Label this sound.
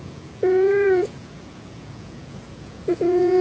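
cat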